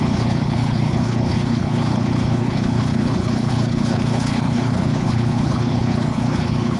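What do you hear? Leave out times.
Motor-driven leaf chopping machine running steadily alongside a large drum fan, a constant loud mechanical hum, as indigo plants are fed through and the cut leaves are blown out of the chute.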